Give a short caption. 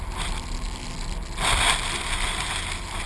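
Jeep Wrangler driving on snow-covered roads: steady engine and road rumble, with wind gusting over the camera's microphone in waves.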